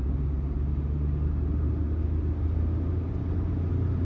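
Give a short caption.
Suzuki Mehran's 800 cc engine heard from inside the cabin while driving, a steady low drone with road noise.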